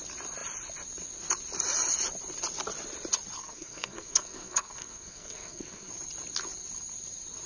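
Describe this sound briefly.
Close-up eating sounds of rice being eaten by hand: chewing and lip-smacking with short sharp clicks. Under them runs a steady high drone of insects.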